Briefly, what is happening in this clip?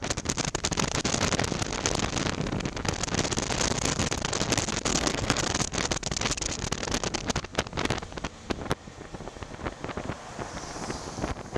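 Riding on a 2019 Suzuki V-Strom 650, its 645 cc V-twin engine running under a steady rush of wind over a helmet-mounted camera microphone.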